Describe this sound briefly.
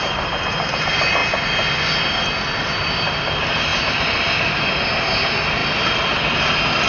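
Twin-engine business jet taxiing.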